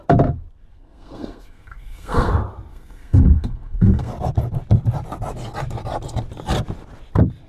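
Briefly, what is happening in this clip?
Scattered knocks and thuds on wood in a small room.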